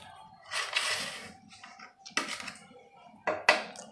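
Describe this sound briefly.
Flat steel spatula scraping against a square metal tin as it presses and pushes crumbly kalakand mixture into place: several short scrapes.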